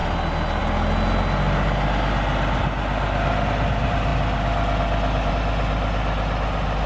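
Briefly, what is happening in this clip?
Cummins ISM inline-six diesel in a semi truck idling steadily.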